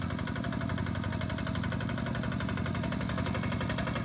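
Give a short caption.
Diesel engine of a two-wheel walking tractor running steadily with a fast, even chugging beat.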